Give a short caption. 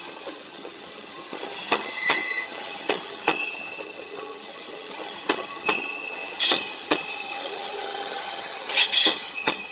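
Nishitetsu electric train running slowly into a station. Its wheels knock over rail joints in an uneven clack.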